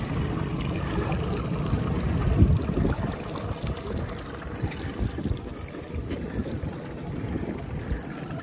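Small fishing boat on the water: a steady wash of water noise, with a few low knocks against the boat about two and a half seconds in.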